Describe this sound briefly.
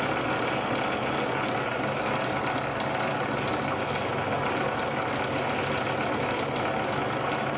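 Drill press spinning a drum sanding spindle, with curly birch knife-handle scales pressed against the drum: a steady motor hum made of many even tones under a grinding hiss.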